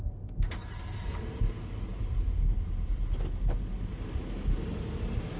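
A car engine starting about half a second in, then running at idle. Under it are low thumps roughly once a second.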